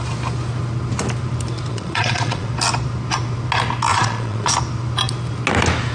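Small metal clicks and taps as the aluminum cover plate and castle nuts are handled and fitted on a Galaxy RS100 radiator edger's pad head, the sharpest tap about five and a half seconds in. A steady low hum runs underneath.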